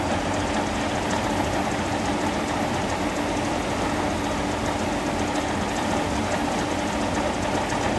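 Farm machinery running steadily: a constant mechanical drone with one steady hum through it and no change in speed.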